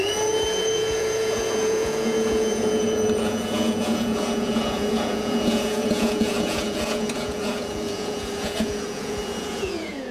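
A small wet/dry shop vacuum motor switches on and spins up to a steady whine, sucking water out of a toilet bowl. There is an irregular crackling slurp partway through. Near the end it switches off and winds down, its pitch falling.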